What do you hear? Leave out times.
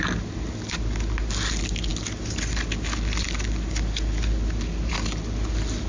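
Soft purple slime being pressed and stretched by hand, giving an irregular run of small sticky crackles and pops as it pulls apart.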